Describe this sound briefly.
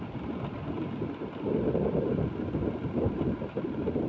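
Wind buffeting the microphone over the running engine and tyre noise of a motorcycle on the move, a rumbling noise that swells and eases.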